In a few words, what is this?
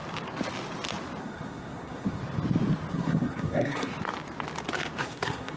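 rope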